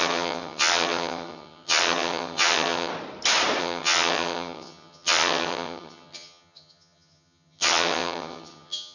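Eight shots from a Springfield XD-S 9mm pistol fired in quick, uneven succession, each echoing for about a second off the walls of an indoor range. The first six come fast, then a pause before the seventh and a longer gap before the last one near the end.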